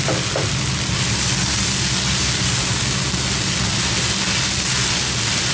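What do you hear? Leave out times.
Shredded chicken and vegetable filling sizzling in a non-stick frying pan over a high gas flame, stirred and scraped around with a silicone spatula. A low steady hum runs underneath.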